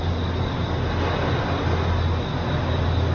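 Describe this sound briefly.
A steady low mechanical hum, like engines or machinery running.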